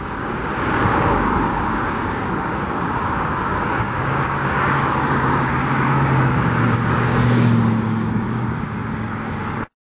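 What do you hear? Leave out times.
Road traffic.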